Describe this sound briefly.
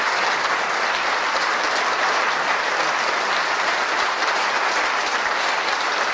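An audience applauding at the close of a speech: a long, steady round of clapping.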